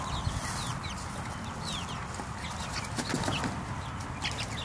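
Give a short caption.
A flock of six-to-seven-week-old chicks peeping, with many short high chirps that slide down in pitch, scattered throughout. A few soft knocks.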